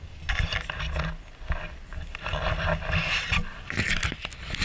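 Handling noise on an action camera: a gloved hand and jacket fabric rubbing and scraping against the camera housing, with irregular scratchy bursts and sharp clicks that start about half a second in and grow busier toward the end.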